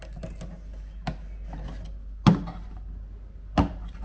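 Hard plastic parts of a Click & Grow smart garden clicking and knocking as they are handled and fitted together: a quick run of light clicks at first, then a few single sharper knocks, the loudest about halfway through.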